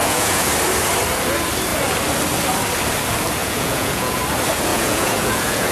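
Steady rush of water with scattered crowd chatter in an amusement park.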